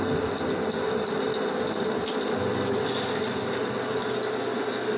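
Potato chunks frying in hot mustard oil in a pan: a steady sizzle with many small crackling pops.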